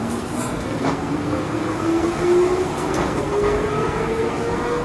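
Electric commuter train pulling away from a station: the traction motor whine rises steadily in pitch as it accelerates, over the rumble of the car.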